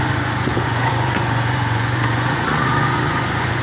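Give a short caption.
Motorcycle engine running at a steady, low drone while riding along a road, with a hiss of road and air noise over it.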